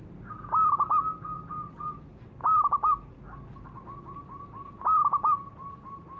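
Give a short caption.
Zebra dove (perkutut) cooing: short ringing coo notes.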